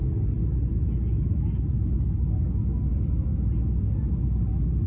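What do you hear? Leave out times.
Jet airliner cabin noise heard from a window seat over the wing: a loud, steady low rumble of engines and rushing air during the descent. Faint voices are heard now and then under it.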